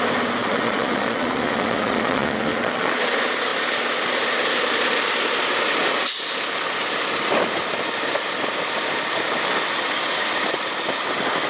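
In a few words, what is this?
truck engine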